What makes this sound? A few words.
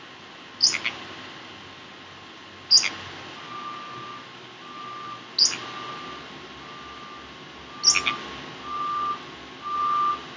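parrotlet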